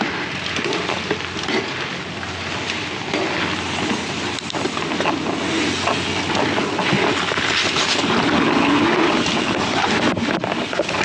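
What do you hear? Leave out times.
Fezzari La Sal Peak mountain bike being ridden along a dirt trail and through berms.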